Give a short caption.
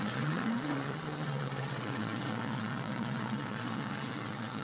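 Racing sports-prototype engines running and revving, their pitch rising and falling again and again. In the later part several engines rev over one another.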